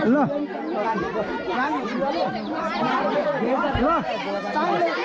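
Crowd chatter: many people talking over one another at once, with no single voice standing out.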